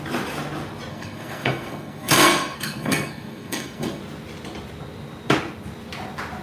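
Metal tongs clanking against a cast-iron skillet on a glass cooktop: a loud clank with a short ring about two and a half seconds in, another about five and a half seconds in, and lighter knocks in between.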